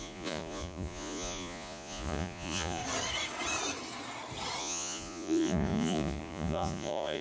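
Team Associated B74.1 1/10 electric 4WD buggy running on an indoor carpet track, its motor whine rising and falling as it is driven. Voices are heard alongside, loudest about five and a half seconds in.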